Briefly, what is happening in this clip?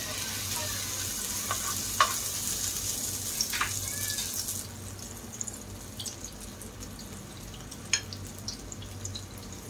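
Flattened eggplant in beaten egg batter frying in hot oil in a nonstick pan.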